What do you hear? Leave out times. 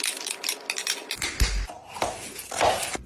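Kitchen prep handling sounds: a knife slicing strawberries on a plastic cutting board, with food and containers being handled.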